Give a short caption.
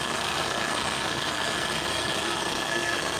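Helicopter in level flight heard from inside the cabin: a steady, dense rush of engine and rotor noise with several constant whining tones on top.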